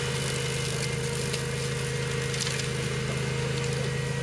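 OREC Rabbit Mower RM951 ride-on brush mower running steadily at full throttle as it climbs a steep slope, its blades cutting through long grass and brush, with a couple of brief cracks of woody stems.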